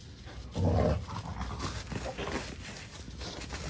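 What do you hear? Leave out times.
A puppy and an older dog wrestling, growling in short, irregular bursts.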